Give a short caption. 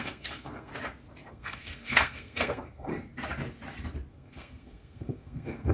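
Handling noise of belongings being stowed under a bed: an irregular run of knocks, bumps and scrapes in several clusters.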